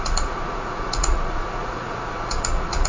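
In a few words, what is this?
computer mouse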